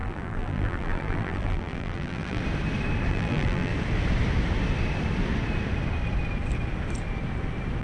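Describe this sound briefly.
Wind rushing over an MD80 microcam's microphone in paragliding flight.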